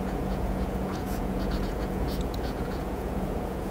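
Felt-tip marker writing on paper: faint scratchy strokes over near-silent room tone with a faint steady hum.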